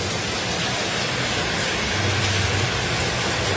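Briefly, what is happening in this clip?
Heavy rain falling steadily, with water streaming off the edge of a corrugated metal roof.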